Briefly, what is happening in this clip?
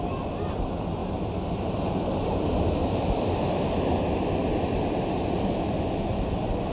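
Beach ambience: a steady wash of surf that swells slightly a couple of times, with faint voices of people around.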